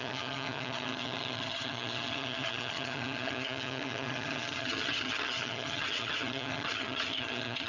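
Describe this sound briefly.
Electric meat grinder running steadily.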